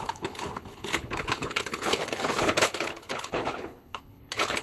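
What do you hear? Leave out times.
Thin clear plastic packaging crinkling and crackling as action figures are pulled from their box and tray, with many small clicks.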